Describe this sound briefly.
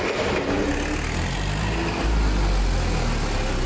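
Voltas forklift's engine running as the forklift drives.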